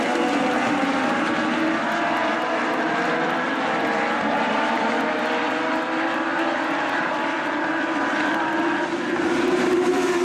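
A field of Legends race cars running laps, their Yamaha motorcycle engines making a steady, loud drone of several overlapping engine notes that slowly rise and fall in pitch as the cars circle the track.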